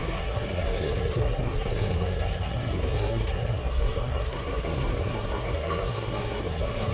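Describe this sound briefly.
Steady wind rumble and road noise on a moving bicycle's microphone, over a constant hum of a few steady tones.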